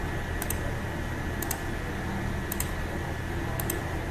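Computer mouse clicking four times, about once a second, each click a quick press-and-release pair, as snap-mode checkboxes are ticked in a settings dialog. A steady low hum runs underneath.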